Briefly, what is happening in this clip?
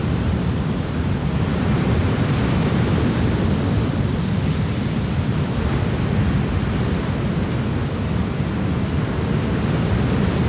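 Lake Superior surf breaking on a sand beach.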